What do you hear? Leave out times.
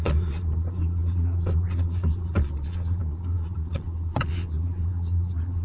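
Scattered light clicks and taps of a small wrench and hand working the screws of a plastic steering-column shroud.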